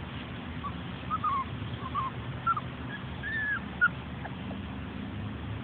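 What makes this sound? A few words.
puppy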